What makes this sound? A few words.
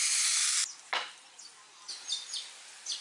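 chainsaw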